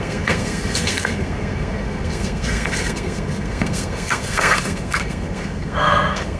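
Paper and card being handled: a sharp tap less than half a second in, then the pages of a glossy printed booklet being turned, with a few crisp clicks and a short rustle near the end.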